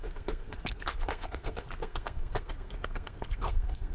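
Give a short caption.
Close-miked biting and chewing of crisp-coated ice cream bars: a steady run of sharp crackles as the frozen shell breaks between the teeth, with a few longer wet mouth sounds in between.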